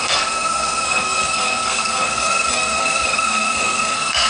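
KitchenAid stand mixer's motor running steadily with a whine, driving the rotating shredder attachment as carrots are pushed through. Its pitch steps up right at the start, and two sharp knocks come about a third of half a second in and near the end.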